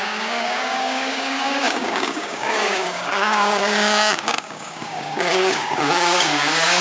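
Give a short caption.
Ford Puma Rally1 rally car's 1.6-litre turbocharged four-cylinder engine driven hard through a run of corners. The pitch climbs through the gears and drops off on braking, over and over, with brief cuts in the sound between.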